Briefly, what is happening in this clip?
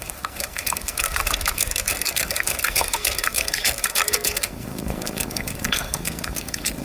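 Wire whisk beating eggs in a glass bowl: rapid, dense clinking of the metal wires against the glass, in two long spells with lighter taps between.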